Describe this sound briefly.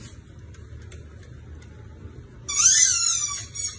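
A pet animal calls out.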